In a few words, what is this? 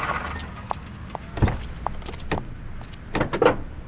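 car door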